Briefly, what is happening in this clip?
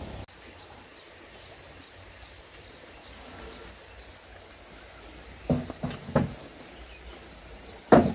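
Insects, likely crickets, making a steady high-pitched drone.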